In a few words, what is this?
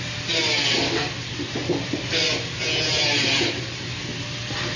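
hiss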